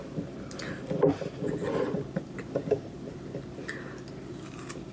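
A single sharp knock about a second in, as the aerosol whipped-cream can is set down on the table. It is followed by small clicks and soft wet biting and chewing of fresh fruit.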